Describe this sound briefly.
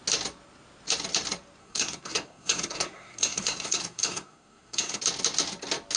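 1949 Remington portable manual typewriter being typed on.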